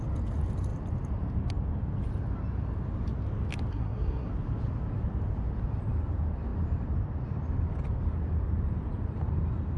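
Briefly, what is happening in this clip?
Steady low rumble of distant city road traffic, with a few faint clicks.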